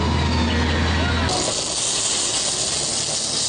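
Diesel engine of a motor grader running steadily under load as its blade pushes gravel. Nearly one and a half seconds in, this gives way abruptly to a steady hiss of a bitumen distributor truck spraying from its rear spray bar.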